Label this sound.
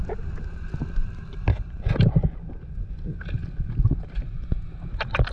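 speargun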